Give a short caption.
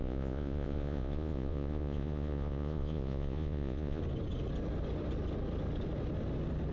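Dune buggy engine running steadily under way over sand, heard from on board, loud and close to clipping, with slight changes in engine pitch.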